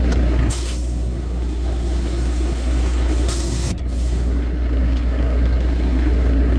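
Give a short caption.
Truck engine idling steadily while the air line quick coupling between tractor and trailer is uncoupled.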